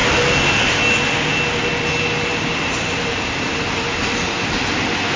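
PKP Intercity passenger coaches rolling past along the platform: a steady rumble of wheels on rails, with a steady hum and a faint high whine over it.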